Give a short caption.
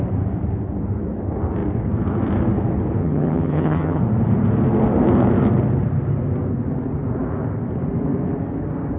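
Jet engines of a formation of four fighter jets flying overhead: a loud, rough roar that swells and ebbs.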